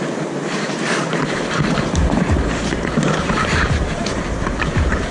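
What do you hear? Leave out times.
Close handling noise: rustling with scattered light knocks and clicks as a plastic box and gear are handled by hand, over a low rumble.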